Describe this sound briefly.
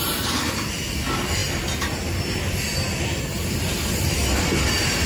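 Train cars rolling past on the rails: a steady rumble of wheels on track.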